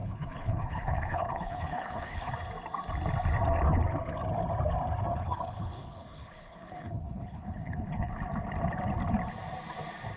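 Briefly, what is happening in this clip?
Scuba diver's regulator breathing heard underwater.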